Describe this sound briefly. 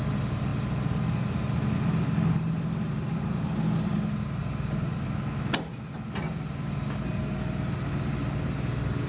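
Hitachi Zaxis hydraulic excavator's diesel engine running steadily as the boom, arm and bucket are worked.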